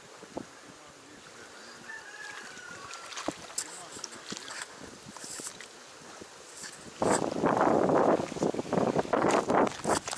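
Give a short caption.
Reed stems and grass rustling and crackling against the microphone while the camera is handled and moved.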